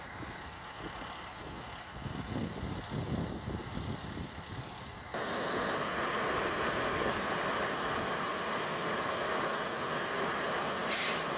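Fire apparatus running at a scene, a steady diesel engine noise. In the first half it comes with low rumbling gusts; about halfway through the sound jumps to a louder, steady noise. A brief, sharp hiss sounds near the end.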